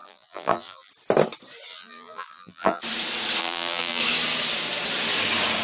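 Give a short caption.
A few sharp metal clicks as steel wire spokes are handled and seated in a motorbike wheel hub.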